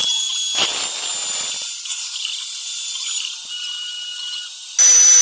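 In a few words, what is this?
CNC router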